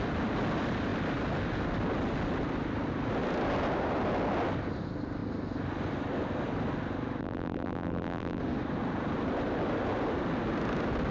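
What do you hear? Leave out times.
Motorcycle engine running at road speed, with wind rushing over the microphone.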